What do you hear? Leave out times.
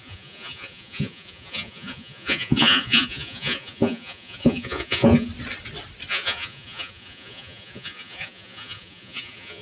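Handling noise from a plastic fashion doll and small plastic dress pieces: scattered clicks, taps and rustles as the pieces are fitted on and turned in the hands.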